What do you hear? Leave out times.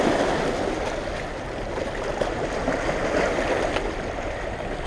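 Rushing, churning water of a dam's tailrace release, washing against riprap rocks, swelling louder in surges.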